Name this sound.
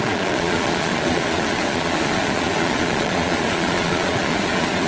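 waterfall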